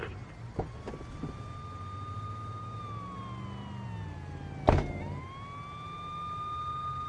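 A siren wailing in two slow cycles. Each rises quickly, holds a high tone for a couple of seconds, then glides down, with a sharp click between them about four and a half seconds in. A low steady hum runs underneath.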